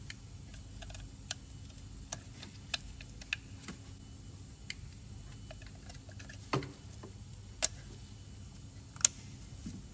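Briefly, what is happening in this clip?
Gloved hands refitting a diesel fuel filter housing and its pipe connectors: light clicks, scrapes and knocks of plastic parts.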